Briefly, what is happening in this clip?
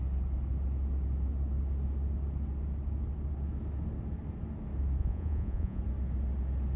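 Steady low rumble of a car's road and engine noise at expressway speed, heard from inside the cabin.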